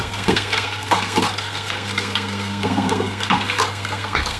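Omega 8228 horizontal slow juicer running with a steady low motor hum as its single auger turns slowly, with irregular sharp cracks as carrot pieces are crushed in the chute.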